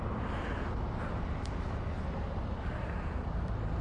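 Steady low rumble of an urban street, distant traffic with some wind on the microphone, and one brief sharp click partway through.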